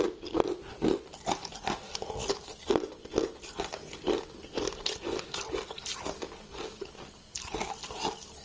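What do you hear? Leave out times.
A person biting and chewing chunks of frosty ice: many sharp crunches in quick, irregular succession.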